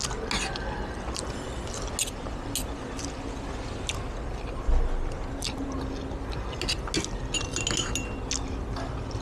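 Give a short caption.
Metal spoon and fork clinking and scraping against a ceramic plate in scattered sharp clicks, with close chewing between them.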